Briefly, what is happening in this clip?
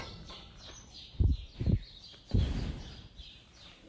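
A dense chorus of birds chirping and twittering continuously.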